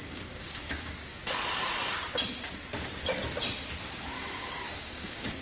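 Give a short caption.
Shock tube coiling machine running through its winding cycle.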